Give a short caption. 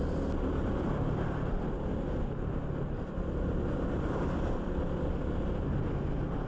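Yamaha Lagenda 115ZR motorcycle riding along a road, its engine running under a heavy, steady rush of wind on the helmet microphone.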